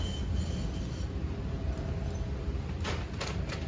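MBTA Type 9 Green Line light rail car running along the track: a steady low rumble from its wheels and running gear, with faint wheel squeal in the first second and a few sharp clacks about three seconds in.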